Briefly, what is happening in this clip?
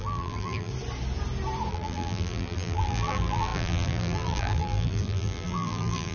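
Caged zebra dove (perkutut) with short, faint calls repeating throughout, over a steady low hum.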